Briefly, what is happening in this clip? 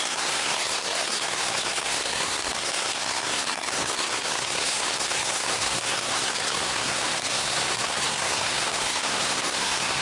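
Heavy monsoon rain and rushing floodwater: a steady, loud hiss of water.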